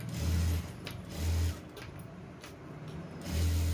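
Electric sewing machine running in short starts and stops: two brief runs in the first two seconds, then a longer steady run near the end, as it topstitches a second row of stitches over a blouse seam.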